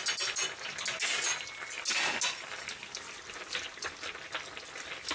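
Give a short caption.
A utensil clinking and scraping against a pot of stew at irregular intervals, stirring in consommé cubes to break them up and dissolve them.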